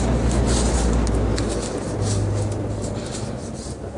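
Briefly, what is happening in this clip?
Paintbrush bristles scratching and dabbing over a painted surface in short, irregular strokes.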